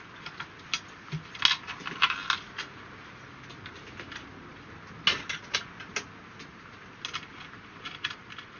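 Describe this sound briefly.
Small metal screws and fittings clinking and clicking irregularly as they are handled and slid along the aluminium bed and the MDF spoilboard of a 3018 CNC router.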